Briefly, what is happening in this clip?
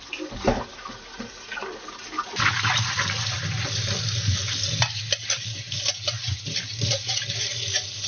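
Small stainless-steel food-waste bin being washed by hand in a stainless kitchen sink: tap water running and splashing, with knocks and clatters of the metal container against the sink.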